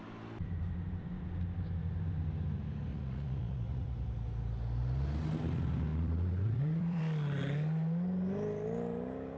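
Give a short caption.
Several supercar engines, one after another.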